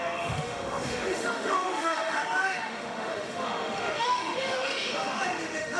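Several spectators shouting over one another at a wrestling bout, with raised, strained yells urging on the wrestlers.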